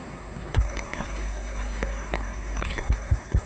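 Handling noise on a home recording: scattered clicks and low thumps over a faint steady hiss with a thin high whine. A sharp click about half a second in is the loudest, and three low thumps come close together near the end.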